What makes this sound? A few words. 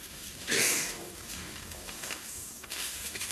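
cough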